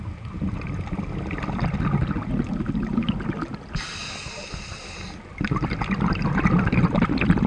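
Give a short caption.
Scuba diver's regulator breathing heard through an underwater camera housing.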